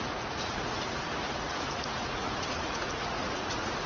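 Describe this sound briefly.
Steady rain falling on leaves.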